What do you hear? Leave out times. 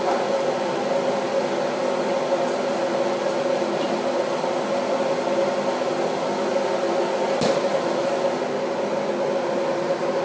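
Steady mechanical hum of a running motor or fan.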